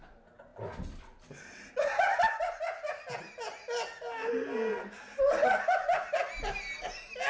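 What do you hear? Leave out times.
A man's uncontrollable belly laugh.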